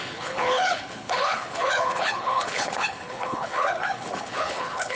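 A flock of geese flying overhead, honking over and over, with many short calls overlapping.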